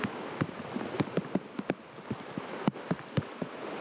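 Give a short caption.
Rain falling steadily, with irregular sharp taps of drops striking close by.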